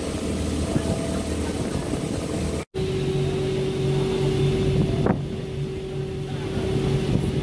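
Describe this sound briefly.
Water taxi's inboard engine droning steadily while the boat cruises, heard from aboard.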